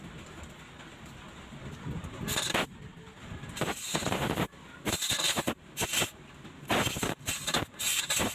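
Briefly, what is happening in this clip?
Electric arc welder tacking a sheet-steel patch panel into a car's floor pan.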